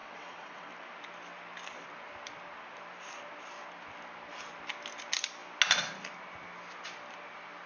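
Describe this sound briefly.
Small wooden blocks rubbed by hand back and forth on a flat sanding board.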